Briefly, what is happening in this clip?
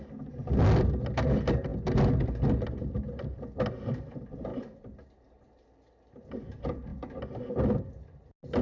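Sewer inspection camera being pulled back up the drain line: irregular knocking, scraping and rumbling of the push cable and camera head, with quieter stretches now and then.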